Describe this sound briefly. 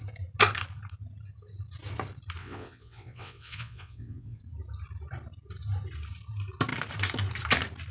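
Scattered light clicks and ticks of small screws, an Allen key and plastic parts being handled as the base pad of a Black & Decker detail sander is unscrewed and lifted off.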